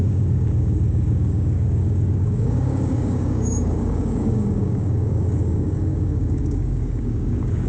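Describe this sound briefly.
Stretched 1977 Jeep CJ7's all-aluminum 5.3 LS V8 running steadily at low revs, with small rises and falls in pitch as the throttle shifts.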